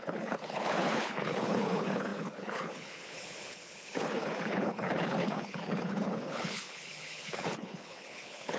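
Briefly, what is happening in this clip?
Mountain bike ridden hard down a dirt trail: tyres rushing and skidding over loose dirt, with several sudden knocks.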